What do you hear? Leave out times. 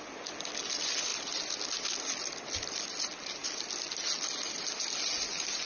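Clear plastic bag crinkling and rustling as it is pulled off the head of a ball-peen hammer, with a few soft thumps as the hammer is handled.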